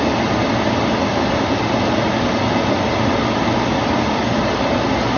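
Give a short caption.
A steady fan-like hum and hiss.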